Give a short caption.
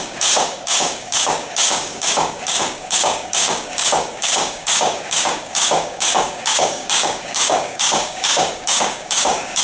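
Jump rope skipping on a wooden floor.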